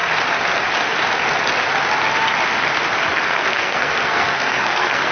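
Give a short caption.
A large audience applauding steadily after a speech, a dense even clatter of many hands clapping.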